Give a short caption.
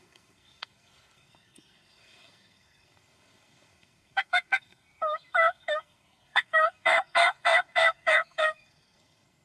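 Turkey calling: five runs of loud, evenly spaced repeated notes.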